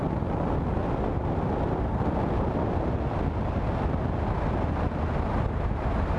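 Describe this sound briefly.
Steady rushing noise of wind, engine and tyres, picked up by a camera mounted under a light aircraft as it rolls at speed along the runway. The noise stays even throughout.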